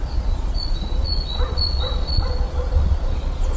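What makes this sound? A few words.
songbird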